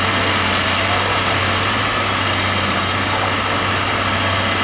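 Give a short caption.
Heavy diesel engines running steadily, a Caterpillar 322 LN tracked excavator at work with a dump truck running beside it, with a few short knocks over the engine noise.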